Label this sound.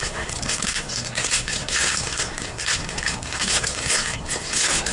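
plastic wrapper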